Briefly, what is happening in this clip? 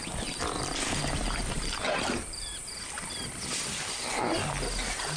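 Animal vocal sounds, three of them.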